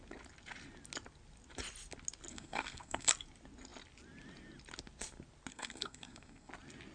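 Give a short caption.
Hubba Bubba Max bubble gum being chewed close to a microphone: a steady run of mouth clicks and smacks.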